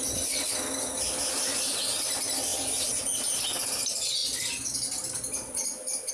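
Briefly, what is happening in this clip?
Caged lovebirds chattering: a busy stream of high-pitched chirps and squeaks.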